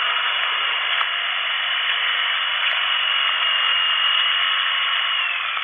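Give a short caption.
Vacuum cleaner running.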